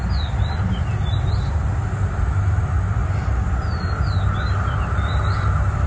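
A songbird sings two short phrases of quick, high, falling chirps, about four seconds apart, over a steady low background rumble.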